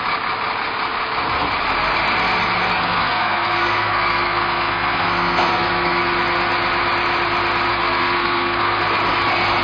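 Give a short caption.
Recycling truck engine idling.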